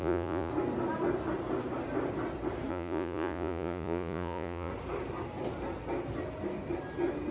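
G scale model steam train running along an elevated track, with a steady rhythmic clatter of several beats a second.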